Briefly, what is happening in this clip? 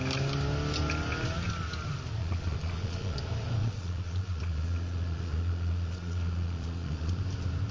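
A 2015 Honda Fit's 1.5-litre four-cylinder running through a Buddy Club titanium axle-back exhaust, with an AEM short ram intake, heard from inside the cabin: a steady low exhaust drone while driving.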